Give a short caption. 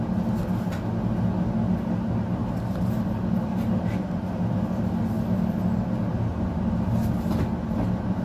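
Steady low hum in the room, with faint scattered ticks and swishes of trading cards being slid one at a time from the front of a hand-held stack to the back.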